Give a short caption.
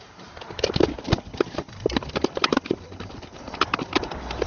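Irregular sharp clicks and knocks of a plastic distribution-board cover being fitted back on and snapped into place.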